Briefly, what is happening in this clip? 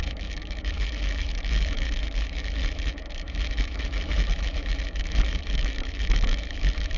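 Bicycle riding along a gravel track: wind buffeting the microphone as a heavy low rumble, over the steady crunch and rattle of the tyres on loose gravel and dirt.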